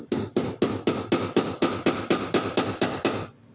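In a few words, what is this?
hammer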